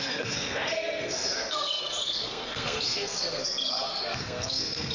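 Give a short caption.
Basketball dribbled on a hardwood gym floor, bouncing again and again, under the voices of players and spectators echoing in the gym.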